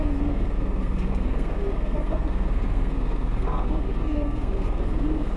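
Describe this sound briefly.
Bus engine idling, a steady low drone with a fine regular pulse heard inside the passenger cabin, under passengers' voices.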